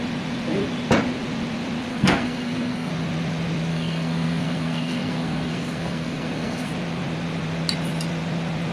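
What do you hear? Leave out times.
Steady low hum, with a handful of short, sharp clinks and taps of steel kitchenware scattered through it.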